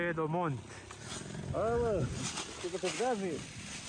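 Raised human voices calling out in several short, drawn-out shouts; no motorcycle engine is clearly running.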